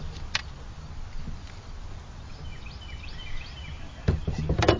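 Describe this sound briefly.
Outdoor wind rumble on the microphone with a few short bird chirps.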